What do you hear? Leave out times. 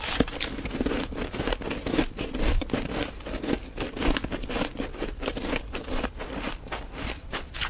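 Close-miked chewing and biting of powdery white freezer frost ice: a steady run of irregular, crisp crunches.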